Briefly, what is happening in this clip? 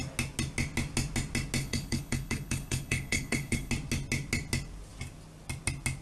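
Stencil brush pouncing paint through a plastic stencil onto a painted glass demijohn.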